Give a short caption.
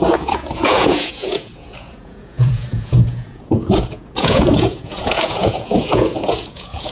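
Cardboard, foam and plastic packing being handled as a laptop is unpacked: irregular scraping, knocking and rustling of the box, the foam end caps and plastic wrap.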